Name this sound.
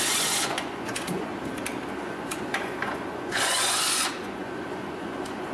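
impact driver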